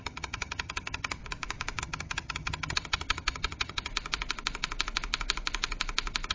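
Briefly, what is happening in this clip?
Continuous fast typing on a mechanical keyboard fitted with stock tactile switches, heard as a dense stream of keystrokes.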